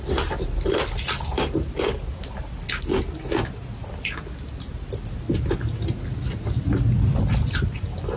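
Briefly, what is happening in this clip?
Close-miked mouth chewing a mouthful of mutton, rice and leafy greens.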